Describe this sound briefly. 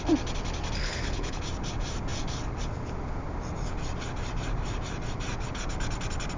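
A paper blending stump rubbing back and forth over graphite on drawing paper, a continuous rubbing sound as the pencil shading is blended smooth.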